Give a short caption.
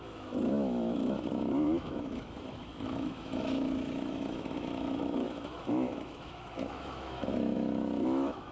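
KTM 150 XC-W's single-cylinder two-stroke engine revving in short bursts as the throttle is opened and shut over and over.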